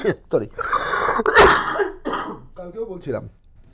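A man coughing and clearing his throat: a harsh, rasping stretch lasting about a second, starting roughly a second in, with a few spoken words around it.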